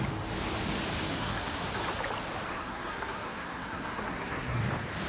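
Steady rushing noise, swelling with a low rumble just after the start and again about four and a half seconds in.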